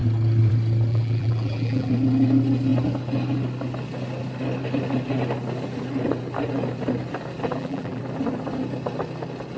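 Motorcycle engine running at a steady cruising pace, a low even drone that holds one pitch, with short clicks and knocks scattered through the second half.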